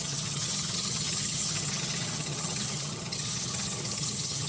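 Small 6.5 hp single-cylinder petrol engines of ketinting longtail racing boats running at a steady speed, a continuous rapid-firing drone.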